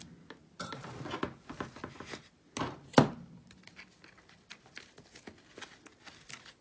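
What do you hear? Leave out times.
Small parts being handled and screwed together on a workbench: a screwdriver picked up and a rubber-footed arm fitted and screwed onto a base plate. There are a few sharp knocks and clicks.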